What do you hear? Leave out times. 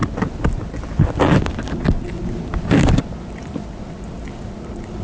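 Prairie dog gnawing at an unhusked ear of corn: irregular crisp bites and crunches in clusters, with quieter pauses between them.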